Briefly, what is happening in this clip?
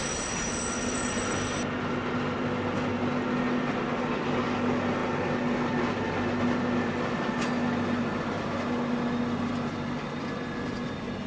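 MGB HGe 4/4 II electric rack-and-adhesion locomotive hauling passenger coaches on the metre-gauge mountain line, running with a steady low hum over rolling noise.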